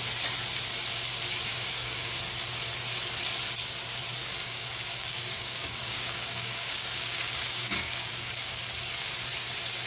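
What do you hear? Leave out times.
Pork belly slices sizzling as they fry in a nonstick pan.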